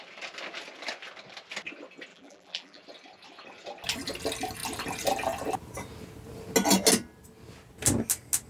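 Kitchen utensils and dishes clattering and clinking while filter coffee is being set up, busier in the second half, with a quick run of about five sharp clinks near the end.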